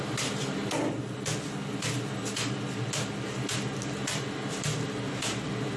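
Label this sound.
cleaver chopping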